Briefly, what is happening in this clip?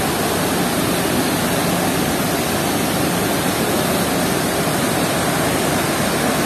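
A broad, low waterfall about 4–5 m high and the white-water rapids below it, its water rushing steadily over the rocks.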